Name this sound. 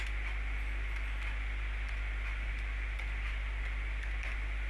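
computer keyboard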